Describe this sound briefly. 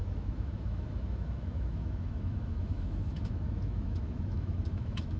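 Hyundai HB20 1.6 automatic heard from inside the cabin while driving: a steady low rumble of road and engine noise.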